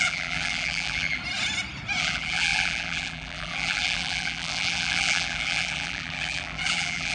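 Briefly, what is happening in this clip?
A large flock of little corellas calling together from their roost trees: a continuous din of many overlapping calls that swells and eases.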